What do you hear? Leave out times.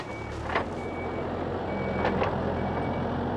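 Diesel engines of heavy construction machinery, a backhoe loader among them, running steadily, with the engine note changing pitch a few times.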